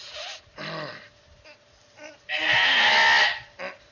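A goat bleating: one loud, harsh bleat lasting about a second, starting about two and a half seconds in, after a few fainter short sounds.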